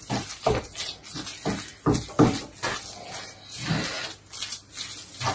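Wooden spoon stirring thick risotto in a frying pan: faint, irregular soft scraping and squelching strokes, about two a second.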